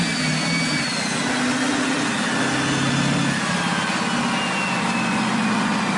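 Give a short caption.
Turbocharged pickup truck engine running on a chassis dynamometer.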